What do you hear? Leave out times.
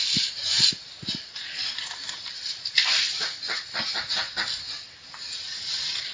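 Small steel trowel and hooked grooving tool scraping over fresh cement render in short, irregular strokes.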